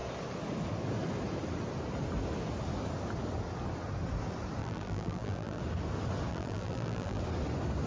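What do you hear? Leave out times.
Surf breaking on the shore in a continuous wash, with wind buffeting the microphone now and then.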